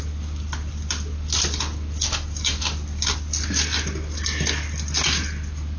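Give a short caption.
Chinchilla gnawing a stone block fixed to the cage wire.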